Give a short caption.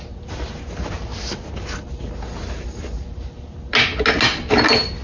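Small metal tool parts clinking and knocking as they are handled and set down.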